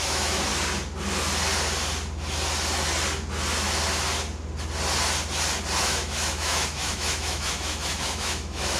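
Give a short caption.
A hand sanding block rubbed back and forth over pink foam insulation board, beveling a foam kayak hull.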